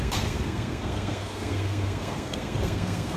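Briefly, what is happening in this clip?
Bakerloo line 1972 tube stock train pulling out and running along the platform, a steady low rumble.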